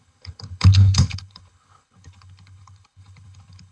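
Computer keyboard typing: faint, quick keystrokes, mostly from about two seconds in, with a brief spoken word about a second in.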